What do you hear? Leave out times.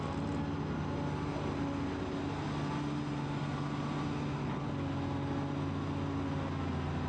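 Komatsu PC800LC hydraulic excavator's diesel engine and hydraulics running under load through a loading cycle, swinging and dumping a bucket of earth into an articulated dump truck.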